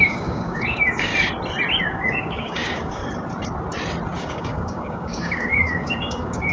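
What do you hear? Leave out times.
Small birds chirping repeatedly over a steady low rumble from a large construction site.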